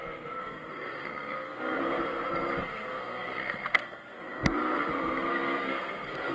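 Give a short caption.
Honda CRF250's single-cylinder four-stroke engine heard on board, revving up and falling back again and again as the throttle opens and closes through the track's straights and corners. A few sharp clicks cut through now and then.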